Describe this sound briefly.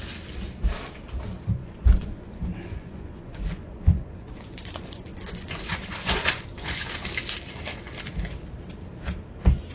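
Trading-card pack wrappers being torn open and crinkled by gloved hands, in bursts of rustling and tearing. A few sharp knocks come as cards or packs are set down on the table.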